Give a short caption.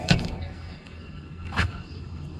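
Handling noise in a small aluminium fishing boat.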